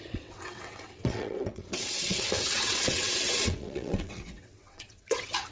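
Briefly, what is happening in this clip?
Hot water and parboiled beans poured from a pressure cooker into a plastic colander in a stainless steel sink, draining off the first boiling water. Water splashes and runs down the drain.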